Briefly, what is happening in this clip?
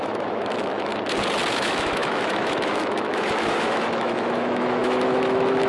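Wind rushing over the microphone of a moving motorcycle, with the engine's hum underneath.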